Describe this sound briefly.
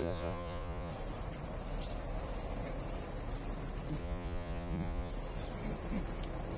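Insects trilling steadily at a high pitch.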